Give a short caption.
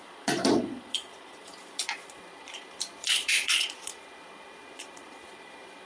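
Scissors cutting through a thin aluminium drink can: irregular bursts of sharp metallic snipping and crinkling of the sheet metal, with short pauses between runs of cuts.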